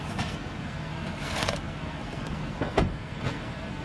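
Cardboard cases of snack boxes being shifted and set down in a loaded vehicle's cargo area, with a rustle about one and a half seconds in and a knock about three seconds in, over a steady low rumble of a vehicle.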